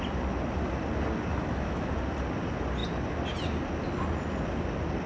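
Steady outdoor background rumble and hiss with no clear event, with a few faint high chirps, like a small bird, about two and a half to three and a half seconds in.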